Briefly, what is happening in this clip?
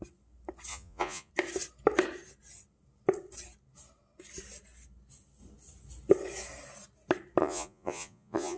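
A kitchen utensil knocking and scraping against a mixing bowl as pancake batter is worked out into a baking dish.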